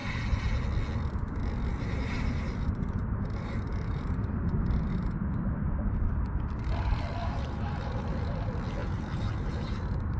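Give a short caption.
Fishing reel working under the load of a hooked stingray, making a steady mechanical scraping and ticking, with wind rumbling on the microphone.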